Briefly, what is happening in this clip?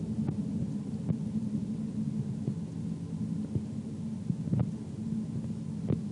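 A steady low hum with about ten sharp clicks at irregular intervals.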